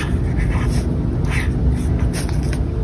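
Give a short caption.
Brush-tip marker stroking lightly over sketchbook paper, in faint, irregular strokes, with a steady low hum behind them.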